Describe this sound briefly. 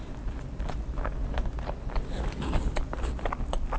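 Close-miked eating: repeated crunching bites and chewing of crispy food, many short crackly crunches throughout.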